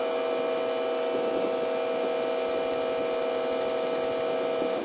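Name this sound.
machine hum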